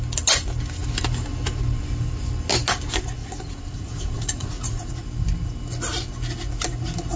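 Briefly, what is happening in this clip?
Hand-work with flexible heater ducting and its plastic fittings.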